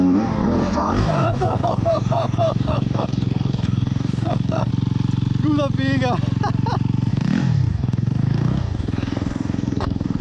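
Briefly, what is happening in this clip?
Enduro motorcycle engine being ridden hard on a rough climb.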